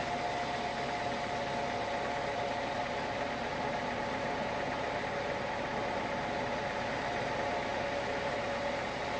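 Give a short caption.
Band sawmill running steadily without cutting, a constant machine hum with a few steady tones.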